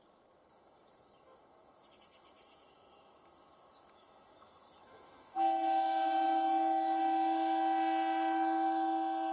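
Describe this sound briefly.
12-coach electric multiple unit (EMU) local train approaching and passing: a faint rumble.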